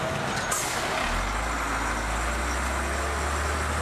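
Diesel engines of DAF fire trucks driving slowly past at close range, a steady low drone, with a brief hiss of air just under a second in.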